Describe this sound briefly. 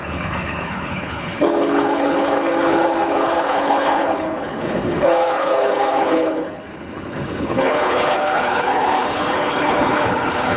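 Ferromex GE Evolution-series diesel locomotive sounding its air horn as a chord in four blasts, long, long, short, long: the grade-crossing signal.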